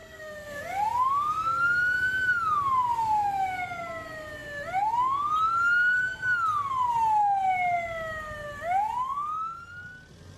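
A vehicle siren wailing: a slow rise in pitch, a brief hold, and a longer fall, repeating about every four seconds. Two full cycles and a third rise, which cuts off shortly before the end.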